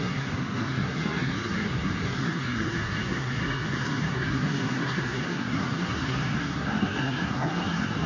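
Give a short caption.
Komatsu mini bulldozer's diesel engine running steadily under load as it pushes dirt.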